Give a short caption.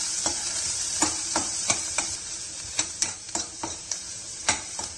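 Ground masala paste, with turmeric and chilli powder, sizzling in oil in a non-stick kadhai while a spatula stirs it, with frequent sharp scrapes and taps of the spatula against the pan. The sizzle gradually fades. The paste is being fried on a low flame until the oil separates.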